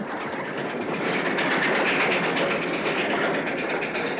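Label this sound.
gunshot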